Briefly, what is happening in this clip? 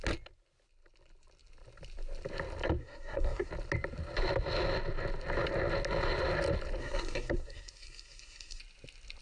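Muffled underwater noise picked up through a camera housing: a low rumble with scattered faint clicks, and one sharp click.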